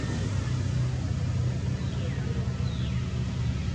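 Steady outdoor background noise, a low rumble under an even hiss, with two faint falling whistle-like sounds about two and three seconds in.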